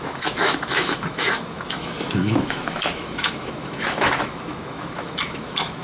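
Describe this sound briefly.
Close-miked eating sounds from a mukbang.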